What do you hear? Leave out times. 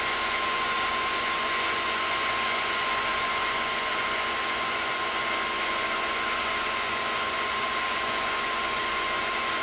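CNC milling machine running a test pass with an 80 mm fly cutter over an aluminium block.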